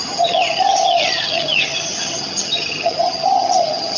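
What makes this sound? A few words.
dove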